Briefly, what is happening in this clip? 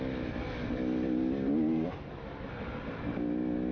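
A 300cc two-stroke enduro motorcycle ridden over rough dirt trail, heard from the rider's helmet camera. The engine revs up and drops back again and again as the throttle is opened and closed, with a few brief dips where it is shut off. Wind rush and trail noise run underneath.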